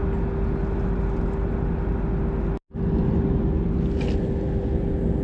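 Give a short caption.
Steady mechanical hum of ship machinery across the harbour: one constant droning tone over a low rumble.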